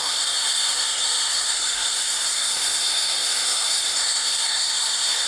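Bosch 10.8 V cordless drill, converted into a polisher with a backing plate and foam pad, running steadily at speed setting 1 with the pad working on car paint. Its motor gives an even, high whine.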